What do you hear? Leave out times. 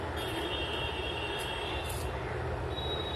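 Steady background noise.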